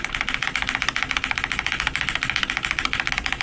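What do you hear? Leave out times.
Rapid typing on a mechanical keyboard fitted with linear switches: a dense, steady run of key clacks. The switches change between takes, among them unlubed Cow POM linears and lubed NK Cream linears.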